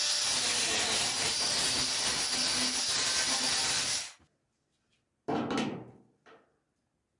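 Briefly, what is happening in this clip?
Angle grinder with a cutting disc slitting through the steel flange of a car's front wing.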